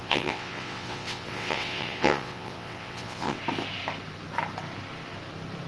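Egg, tomato and spice mixture sizzling gently in hot oil in a wok, with a scattering of sharp clicks and knocks from kitchen utensils, the loudest about two seconds in.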